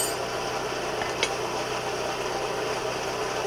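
Steady running noise of a blacksmith's forge, with a single short metallic clink that rings on briefly just after the start, metal set down on metal at the anvil, and a faint tick about a second in.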